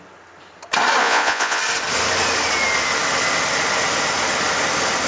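A 2006 Chevy truck's 6.0-litre Vortec V8 starts about half a second in and settles into a loud, noisy run with a steady high whine. This startup noise is why the 229,000-mile engine is judged a rebuilder; the seller guesses it is valve-train noise.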